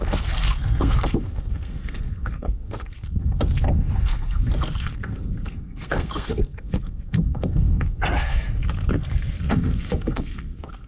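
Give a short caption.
Sounds from a fishing kayak at sea.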